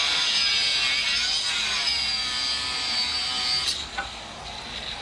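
A power tool on a building site whines steadily and high, wavering slightly in pitch, then cuts off abruptly about four seconds in. A fainter steady high hum with a few light ticks follows.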